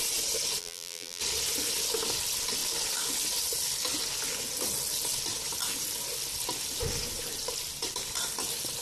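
Raw goat meat sizzling in hot oil with fried onions in a metal pot, being browned. A ladle stirs and turns it, with frequent short scrapes and clicks against the pot over a steady hiss.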